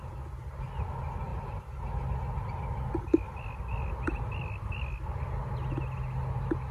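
A bird calling in a quick run of short chirping notes about halfway through, over a steady low rumble of wind on the microphone, with a few faint clicks.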